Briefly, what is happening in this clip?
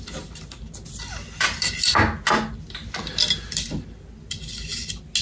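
Handling sounds as a fly rod is drawn out of its rod tube and turned in the hands.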